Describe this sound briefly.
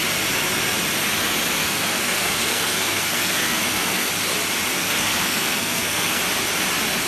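Vacuum cleaner running steadily, drawing air through a brush nozzle on its hose: a constant high hiss.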